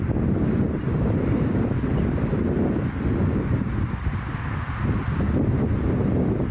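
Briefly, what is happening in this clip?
Boeing 747 freighter's four jet engines running close by as it taxis, a full hiss with a high whine.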